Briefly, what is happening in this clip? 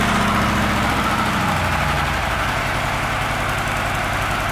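2013 Harley-Davidson Road Glide Ultra's Twin Cam 103 V-twin being started: two clicks.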